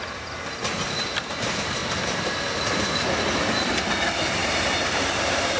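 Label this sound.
passenger train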